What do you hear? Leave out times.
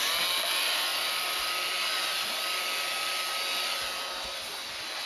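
Roomba robot vacuum running, with a dog toy's cord caught under it.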